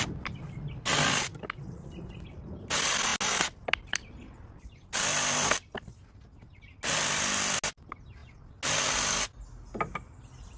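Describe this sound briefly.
Cordless drill run in six short bursts, drilling into 2x4 lumber. Afterwards, birds chirp faintly and there are four single sharp knocks.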